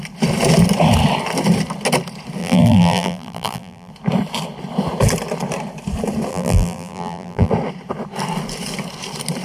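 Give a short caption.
Dry dead tree branches being dragged, cracked and tossed aside, with scraping and crunching on a loose gravel track.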